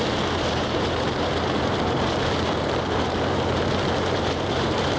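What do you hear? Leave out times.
A vehicle driving at a steady speed: an even engine hum mixed with road and wind noise, with no changes.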